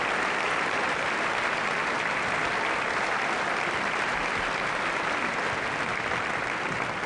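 A large audience applauding, a dense, steady clatter of many hands clapping that begins to die away near the end.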